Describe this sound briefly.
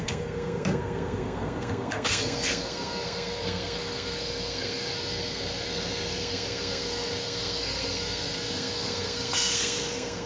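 Steady hum of an M7 railcar heard inside its restroom, with one steady tone running through it. It is broken by scattered knocks and rattles.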